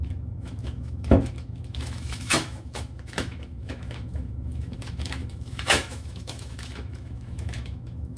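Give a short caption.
Hands handling packing material and parts in and on a Bambu Lab P1S 3D printer's enclosure: irregular clicks, taps and knocks with light rustling. A few louder knocks are scattered through, over a steady low hum.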